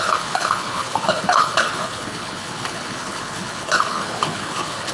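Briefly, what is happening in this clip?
Meatballs sizzling steadily in a frying pan.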